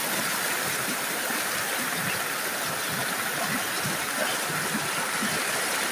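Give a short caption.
A rocky stream's rapids rushing over and between boulders.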